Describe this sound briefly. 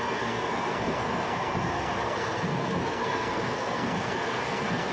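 Train running at speed along the line, heard from inside: a steady rumble of wheels on rails with a faint steady whine over it.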